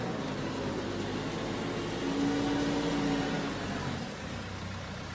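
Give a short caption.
CASE TX170-45 telehandler's diesel engine running, revving up and down several times as the machine manoeuvres.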